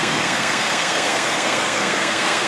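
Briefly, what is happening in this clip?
Steady wash of ocean surf on a beach, an even hiss that doesn't change.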